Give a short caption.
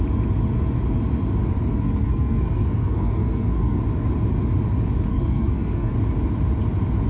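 Steady cabin noise of a Boeing 737 MAX 9 descending on approach, heard inside the cabin beside the wing. A low rumble of airflow and its CFM LEAP-1B engines runs throughout, with faint steady whining tones above it.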